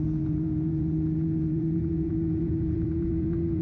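Outboard motor running steadily at speed, pushing an aluminium jon boat, its pitch holding and creeping slightly higher, over the rush of wind and water along the hull.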